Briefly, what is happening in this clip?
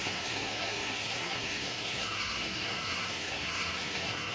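LOVOL wheel loader's diesel engine running steadily as it works.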